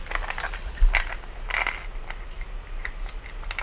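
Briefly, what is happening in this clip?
Small metal light parts and mounting hardware clinking and clicking as they are handled, several clinks with a brief metallic ring.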